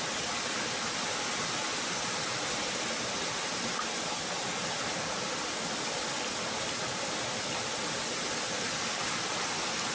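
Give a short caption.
Shallow rocky stream rushing steadily, water spilling over a small cascade.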